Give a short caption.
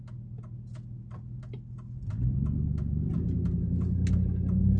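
Turn-signal flasher clicking at an even pace over the low idle of a 2004 Chevy Avalanche Z71's V8, heard from inside the cab while stopped.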